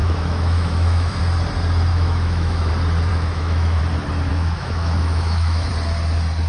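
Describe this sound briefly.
Irish Rail 29000 class diesel multiple unit (units 29425 and 29104) moving along the platform, its diesel engines giving a steady low drone over wheel and rail noise, with wind on the microphone.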